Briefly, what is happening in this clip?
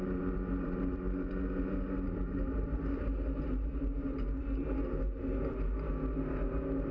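Mitsubishi Lancer Evolution X race car's turbocharged 2.0-litre four-cylinder engine heard from inside the cabin while lapping at speed, its revs rising and falling as the driver works through the gears. A steady low rumble of road and wind noise runs underneath.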